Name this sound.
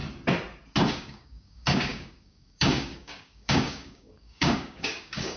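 dog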